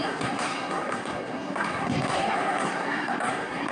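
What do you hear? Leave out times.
Table tennis balls clicking irregularly off paddles and table tops, from more than one rally at once, with children's voices murmuring underneath.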